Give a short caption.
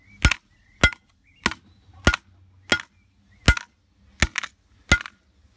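A steel crowbar repeatedly striking a laptop hard drive on brick paving.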